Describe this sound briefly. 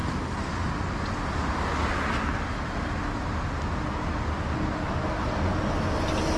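Road traffic on a wide city avenue: cars and a bus passing over a steady low rumble.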